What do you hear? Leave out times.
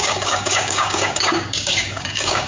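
Hand-beating egg, sugar and melted butter in a glass mixing bowl.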